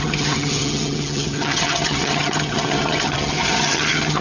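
Shredded mozzarella being sprinkled by hand over a foil casserole pan: soft rustling, with a run of light clicks and crinkles from about one and a half to three seconds in.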